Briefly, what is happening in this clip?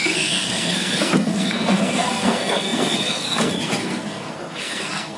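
Electric R/C monster trucks racing: a high motor-and-gear whine rises and falls as they accelerate and ease off. Several knocks and clatters of tyres and chassis hitting the ramps and the concrete floor are heard.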